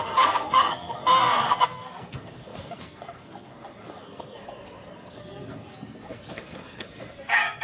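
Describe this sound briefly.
Hatch gamefowl roosters crowing and clucking.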